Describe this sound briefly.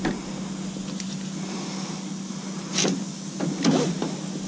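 A handful of sharp knocks and clunks.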